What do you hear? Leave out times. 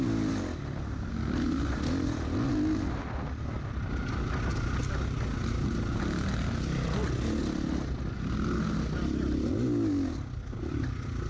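Husqvarna FE350's 350 cc single-cylinder four-stroke engine, uncorked with a Power Bundle kit, revving up and down over and over as the throttle is worked on a trail ride. Rattles and rushing noise from the moving bike run under the engine.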